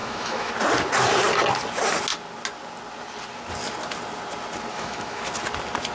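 Nylon webbing strap pulled through a plastic buckle: a rasping slide about half a second in, lasting about a second, followed by a couple of light clicks.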